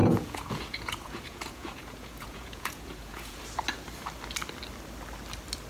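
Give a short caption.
A person chewing and crunching MRE food close to the microphone.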